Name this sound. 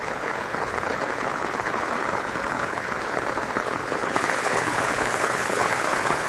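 rain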